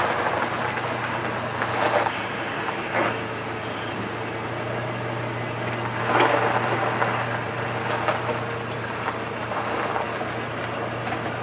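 Chevrolet Colorado pickup's engine idling as the truck is backed slowly in reverse, a steady low hum under a noisy hiss with a few brief louder swells.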